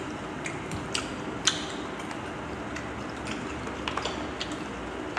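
A few sparse, light clicks and taps from a clear plastic food jar and its lid being handled, against a quiet room.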